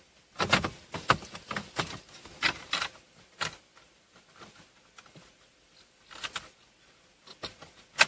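Light clicks and taps of plastic dashboard trim and small screws handled by hand as a car's climate control panel surround is fitted back in place. They come in a quick cluster over the first few seconds, then a few more near the end.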